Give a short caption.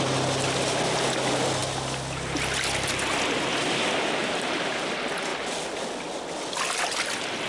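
Surf washing onto a rocky shore, swelling and falling back in waves.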